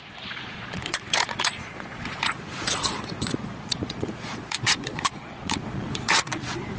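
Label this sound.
rifle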